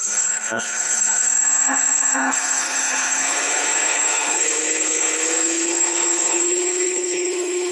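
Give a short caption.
Electric brushless motor and propeller of an AeroScout S2 RC plane throttled up from rest.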